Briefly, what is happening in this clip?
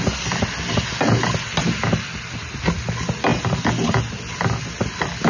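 Vermicelli and condensed milk being stirred and scraped in a nonstick pan.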